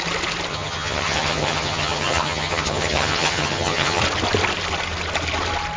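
Water trickling and splashing: a steady rush made up of many small splashes.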